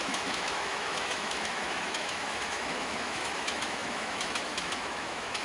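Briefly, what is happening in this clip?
Model railway coaches rolling along the track: a steady rumble of small wheels on rail, with a scatter of light clicks from the rail joints and pointwork.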